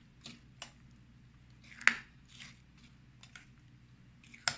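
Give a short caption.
Scattered light clicks and taps of kitchen utensils and containers being handled, about a dozen at irregular intervals, over a faint steady low hum.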